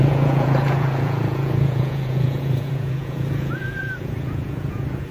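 A motor's steady low hum, slowly fading, with a short high chirp about three and a half seconds in.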